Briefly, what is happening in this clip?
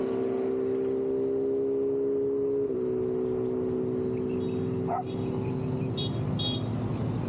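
A continuous stream of motorcycles riding past, many engines running together, their notes rising and falling as bikes go by.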